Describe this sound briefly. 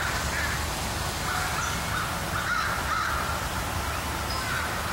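Crows cawing again and again, with higher bird chirps here and there and a steady low rumble beneath.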